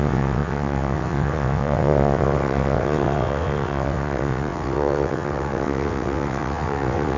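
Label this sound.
engine noise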